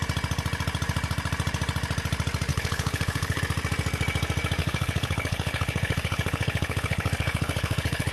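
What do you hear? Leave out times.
Kohler 4 single-cylinder air-cooled engine running steadily with a fast, even exhaust beat, driving a water pump for irrigating a rice field.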